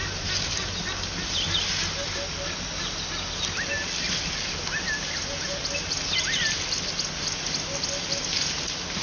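Wild birds calling in the bush: scattered short high chirps, a low three-note call repeated about every three seconds, and a quick run of high ticks midway, over a steady low hum.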